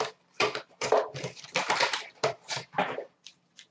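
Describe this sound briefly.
Foil trading-card packs being torn open and their wrappers crinkled and rustled, in irregular bursts.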